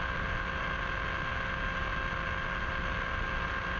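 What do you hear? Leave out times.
Electric motor and propeller of a Blitz RC Super Skysurfer model plane in flight, a steady whine at constant pitch over the rush of the airflow past the onboard camera.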